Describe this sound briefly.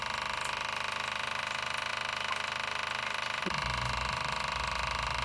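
Subwoofer driven by a frequency generator with a very low test tone of about 23 to 24 Hz, giving a steady buzz.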